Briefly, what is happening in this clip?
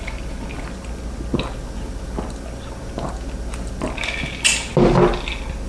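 Mouth sounds of eating and drinking: quiet sipping through a straw and wet lip smacks from licking sauce off fingers.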